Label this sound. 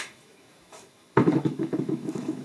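slime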